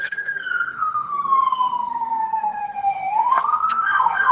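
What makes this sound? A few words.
siren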